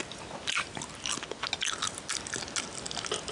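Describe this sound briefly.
Close-miked eating of Buldak spicy stir-fried instant noodles.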